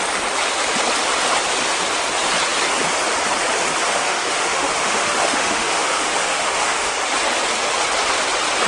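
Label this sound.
rushing water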